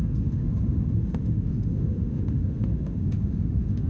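Steady low rumble of an airliner's jet engines and airflow heard inside the cabin on final approach to landing, with a few faint clicks.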